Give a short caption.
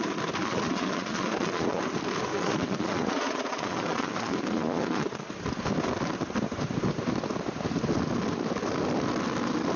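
Small motorboat under way: steady engine noise mixed with water rushing past the hull and wind buffeting the microphone.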